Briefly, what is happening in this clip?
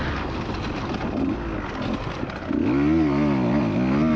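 Husqvarna TE 150 two-stroke enduro motorcycle engine under way on a dirt trail, its pitch climbing and dropping over and over as the throttle is opened and closed through the turns, over a steady low rumble.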